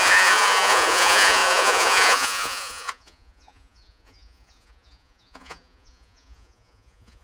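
Makita DUC101 18V cordless pruning saw cutting through wood, its chain running steadily, then winding down and stopping about two and a half seconds in. A few faint clicks follow.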